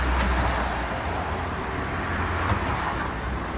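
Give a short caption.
Street traffic with a steady low hum underneath.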